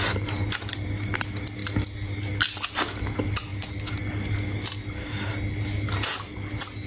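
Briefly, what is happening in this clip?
A person eating shrimp: shells crackling and chewing, with many sharp clicks scattered through, over a steady low hum.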